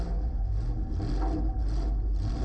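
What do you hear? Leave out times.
Loud V8 engine of a demolition-derby box Ford wagon, a 355 running through open headers out of the hood.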